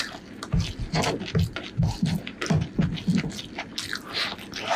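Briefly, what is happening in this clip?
Close-miked eating: rice and fish curry eaten by hand, with wet chewing, lip smacking and many sharp, irregular mouth clicks, and some crunching.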